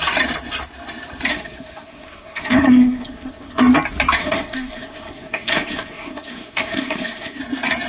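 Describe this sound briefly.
Homemade scrap-metal portable crane being pushed along by hand.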